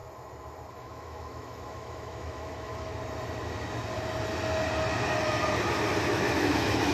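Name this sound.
freight train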